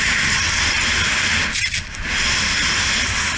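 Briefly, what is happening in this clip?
Skis hissing and scraping over snow on a downhill run, with wind rumbling on the camera's microphone.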